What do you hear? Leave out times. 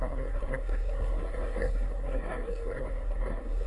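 Small inflatable boat under way at slow speed: a steady low hum with water splashing and knocking against the hull.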